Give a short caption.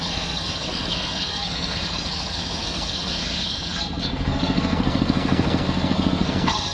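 Homemade circular sawmill with a large exposed blade ripping a log lengthwise into beams.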